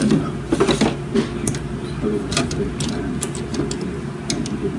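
Irregular light clicks and taps of small makeup containers and tools being picked up and set down while searching for a product, over a faint steady low hum.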